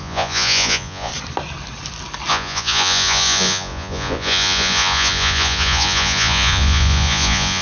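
Handling noise from unboxing an aluminium motorcycle cylinder block: plastic wrapping rustling, with light clicks and knocks as the part is turned in the hands. A low rumble builds in the second half and is loudest near the end.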